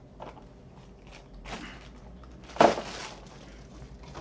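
Plastic wrapping and cardboard rustling as items are handled in and around a cardboard shipping box, with a few scattered knocks; the loudest is one sharp knock a little past halfway.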